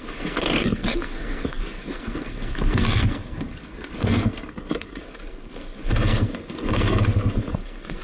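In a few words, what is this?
dirt bike engine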